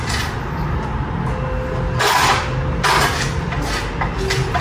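Steady low hum of dental-surgery equipment, with a few short hissing bursts; the loudest comes about two seconds in, and a smaller one follows half a second later.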